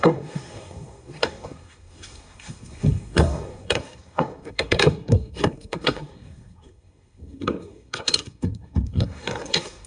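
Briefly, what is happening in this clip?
Steel pry bar and screwdriver clinking and scraping against the cast aluminium case of a Polaris Ranger 570 transmission as the stuck case halves are worked apart. Irregular sharp clinks and knocks.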